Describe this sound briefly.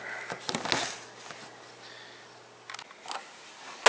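Plastic action figures clacking and knocking against each other and against a hard plastic toy playset as they are handled in a mock fight. Irregular sharp clacks, some in quick runs, with a few short pauses.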